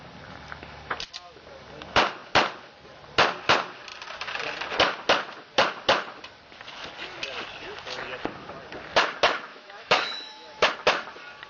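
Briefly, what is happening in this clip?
Pistol shots fired in a rapid course of fire, dozens of them, many in quick pairs, with short breaks while the shooter moves between positions. A brief metallic ring follows a few of the shots.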